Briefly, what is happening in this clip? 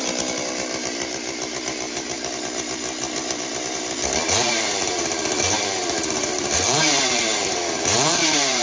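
Holzfforma G660 chainsaw, a Stihl 660 clone with a 92cc two-stroke engine, free-revving out of the cut: the throttle is blipped again and again and the revs fall back between blips.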